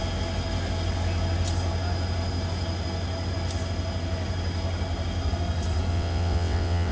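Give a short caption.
CSX diesel locomotive running with a steady low engine rumble, a thin steady high tone over it, and a few sharp clicks.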